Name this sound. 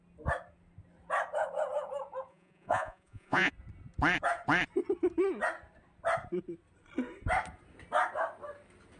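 dog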